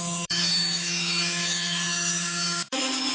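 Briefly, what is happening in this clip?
Sainsmart 3018 PROVer CNC router's 775 DC spindle motor running at a steady pitch, driving a surfacing bit over a chipboard spoilboard.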